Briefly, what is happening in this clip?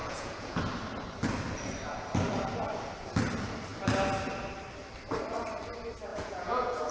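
A basketball bouncing and thudding on an indoor court, with repeated sharp impacts, under indistinct shouts and calls from players echoing in a large gym hall.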